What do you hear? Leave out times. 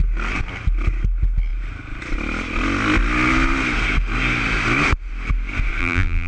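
KTM 450 SX-F motocross bike's single-cylinder four-stroke engine being ridden hard, revving up and dropping back again and again as the rider works the throttle and gears.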